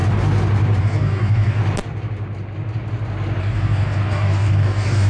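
A steady low hum, starting with a sharp click, with another sharp click about one and a half seconds in, after which it is quieter.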